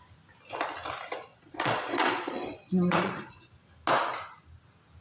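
Spoons and dishes clinking and scraping as food is served at the table, a few short clatters, with one sharp glass-on-table knock about four seconds in.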